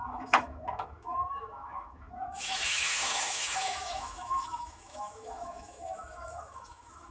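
Hot oil tempering of cumin seeds, red chillies and curry leaves poured onto yogurt: a sudden loud sizzle about two seconds in, fading over the next couple of seconds into a soft crackle.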